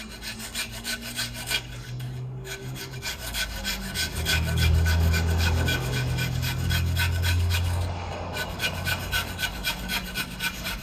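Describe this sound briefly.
Hand file rasping back and forth on a clutch-cable barrel fitting, a steady run of quick scraping strokes as the piece is shaped down to size.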